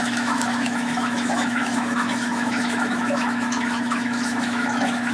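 Oil pastel rubbed across paper in coloring strokes, a soft scratchy scrubbing, over a steady low hum.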